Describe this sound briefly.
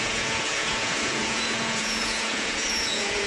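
Cardboard baler's hydraulic motor and pump running steadily: a constant hum under a steady mechanical whir.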